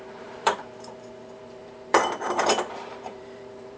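Metal canning funnel and glass canning jar clinking as the funnel is set in place: one light knock about a second in, then a short burst of clattering past the middle, over a faint steady hum.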